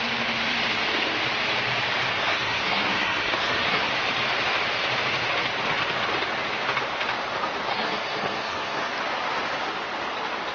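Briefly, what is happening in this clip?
Model train running on the layout's track.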